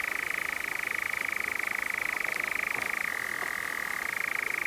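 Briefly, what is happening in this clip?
European nightjar churring.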